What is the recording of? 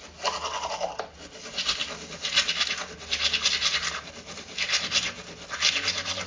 Sound effects > Human sounds and actions
HMNMisc brushing teeth MPA FCS2
Person brushing teeth